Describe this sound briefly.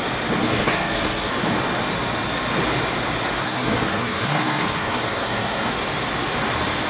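Steady machine hiss and hum of a running paper guillotine, with a few short knocks as paper stacks are pushed and squared on its table.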